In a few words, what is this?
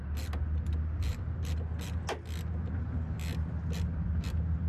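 ratchet wrench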